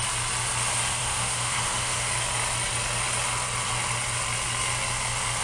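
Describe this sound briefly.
Makita jigsaw converted into a massager with a rubber tip, its motor running steadily with a low buzz as the tip is pressed along the muscles of a person's back.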